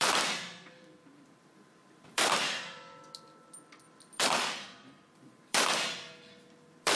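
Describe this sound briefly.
Eight centerfire pistol shots fired at irregular intervals by several shooters, each a sharp crack with a short echo off the indoor range.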